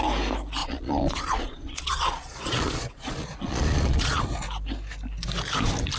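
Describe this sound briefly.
Freezer frost crunching as it is bitten and chewed by the spoonful, dense crackly crunches one after another with short pauses.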